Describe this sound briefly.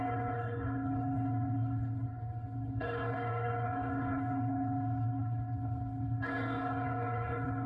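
The Spasskaya Tower clock bell of the Moscow Kremlin striking midnight.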